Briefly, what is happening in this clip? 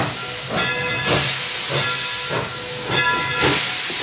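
Steam locomotive CNJ 0-6-0 No. 113 working, with steady exhaust beats over a constant hiss of steam, and sounding its Southern Pacific six-chime whistle, several notes at once, in a series of blasts.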